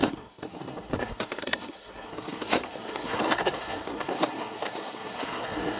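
Snowboard scraping and chattering over icy snow: a rough, continuous scrape broken by irregular clattering knocks, steadier from about two seconds in.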